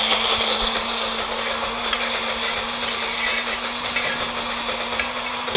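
Electric blender grinding a wet mix of sesame seeds, whole spices and water into a smooth spice paste, its motor running with a steady whir and hum. Near the end it gets louder and the hum's pitch shifts.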